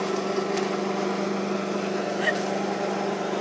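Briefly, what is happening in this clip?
A steady low machine hum runs throughout. Under it is a faint hiss of a wooden sledge's runners sliding over snow, with a few small clicks.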